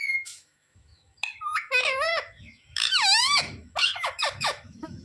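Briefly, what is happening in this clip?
Ringneck parakeet calling: first a rising whistle that levels off.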